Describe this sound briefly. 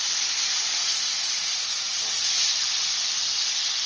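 Freshly washed, wet val bean pods (hyacinth beans) tipped into a hot kadai of tomato-onion masala and sizzling.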